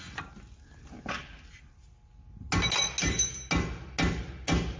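Hammer blows on a steel bolt to drive it out of the front differential mounting: light tool clinks at first, then from about halfway sharp ringing metal strikes, roughly two a second.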